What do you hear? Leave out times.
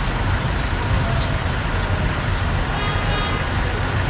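Car driving slowly through city traffic on rain-wet streets: a steady low road-and-engine rumble under an even hiss of rain and wet tyres.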